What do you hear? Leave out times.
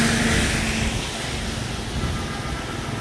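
Small Cửu Long dump truck's diesel engine running at idle, with motorbikes passing on the road.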